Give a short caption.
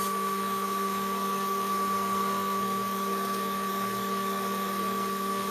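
Supermicro 743TQ-865B-SQ tower server running with its side panel off: a steady low hum of its cooling fans.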